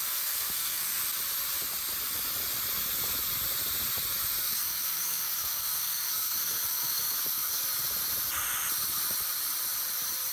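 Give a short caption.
Spinning wire cup brush scrubbing rust off the cast-iron body of an antique meat grinder: a steady scratchy hiss over a faint motor hum, changing abruptly a few times.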